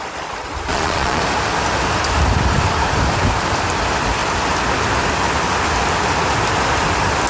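Heavy rain pouring down, a steady dense hiss of drops on the wet driveway and lawn, coming up to full strength about a second in.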